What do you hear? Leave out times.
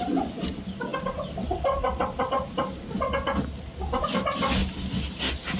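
Chickens clucking in short repeated runs of notes, with dry hay rustling as it is pushed aside.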